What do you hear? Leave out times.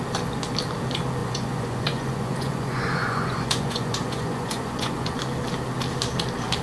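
Close-up eating sounds of a soft cream-and-kiwi-filled crepe cake: scattered small wet mouth clicks and smacks while chewing.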